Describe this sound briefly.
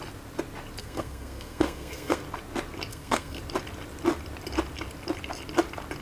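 A person eating a KFC Double Down's crispy breaded fried chicken fillets, close to the microphone.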